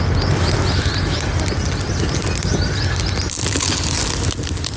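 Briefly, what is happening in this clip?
Small twig fire crackling, with the rustle and scrape of hands, dry twigs and leaves as charred chicken feet are handled over the embers; a steady low hum runs underneath.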